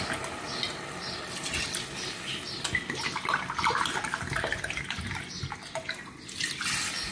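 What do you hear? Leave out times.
Dry white wine poured from a bottle into a cup and from the cup into a hot pot of oil-toasted rice.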